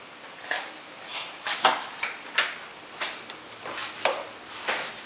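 Footsteps, a string of short soft thuds about two a second, as someone walks across a carpeted room.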